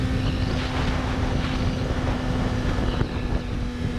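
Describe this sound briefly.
BMW S1000RR superbike's inline-four engine running at a steady pitch while cruising, heard under heavy wind buffeting on the microphone.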